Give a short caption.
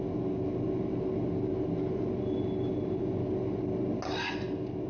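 Steady machine hum of kitchen equipment, with a handful of short clinks and scrapes of a utensil against the pan as cooked chicken is scooped into flatbread.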